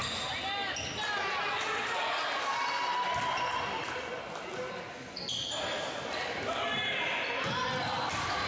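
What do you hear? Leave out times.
Live girls' basketball game in a gym: a basketball being dribbled on the hardwood court while players and spectators call out, all echoing in the hall.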